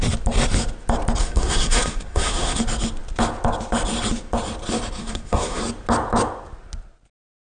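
Scuffling of grappling on foam mats: bodies and bare feet slapping, sliding and rubbing, with irregular sharp knocks. It stops abruptly a little under a second before the end.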